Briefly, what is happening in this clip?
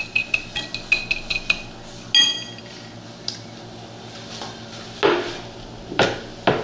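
Fork whisking a marinade in a ceramic bowl.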